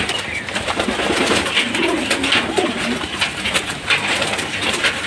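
Domestic pigeons cooing, a low coo around two to three seconds in, with scattered sharp clicks throughout.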